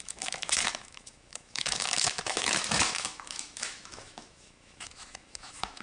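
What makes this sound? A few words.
foil wrapper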